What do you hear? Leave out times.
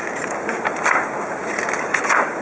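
Paper pages of a spiral-bound manual being turned and handled: a few short, crisp rustles.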